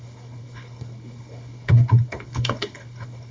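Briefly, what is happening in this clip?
Computer keyboard typing: irregular keystrokes in small clusters, a few louder than the rest, over a faint steady low hum.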